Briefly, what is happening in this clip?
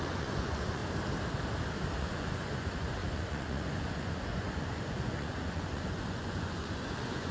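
Big ocean surf breaking along a sandy beach: a steady, continuous wash of noise, heaviest in the low end, with no single wave or other event standing out.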